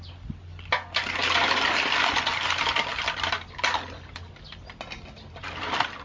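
Green mussels poured from a bamboo basket into a metal basin of water, their shells clattering against the basin and each other with a loud splashing rush for about three seconds. Then shells clack and water sloshes as hands rub and swish them clean in the basin.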